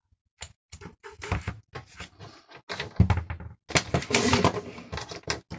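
Handling clatter: a quick, irregular run of clicks, knocks and rustles as test meters and their leads are handled on a desk, busiest about three and a half to five and a half seconds in and stopping abruptly near the end.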